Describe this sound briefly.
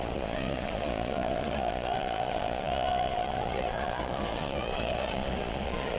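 Youth ice hockey game in play: sticks and puck clacking on the ice and boards, with shouting voices echoing around the rink.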